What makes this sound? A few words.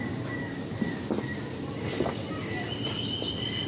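outdoor ambience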